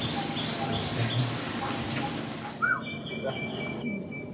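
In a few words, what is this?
ambience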